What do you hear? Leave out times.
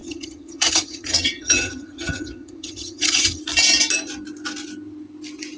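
Biscuit pieces broken by hand and dropped into a stainless-steel mixer grinder jar, giving irregular clinks and taps against the metal, some with a short ring. A steady low hum runs underneath.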